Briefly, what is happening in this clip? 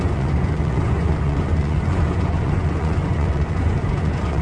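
Steady engine and road rumble heard from inside a vehicle's cab at highway speed, an even low drone with no breaks.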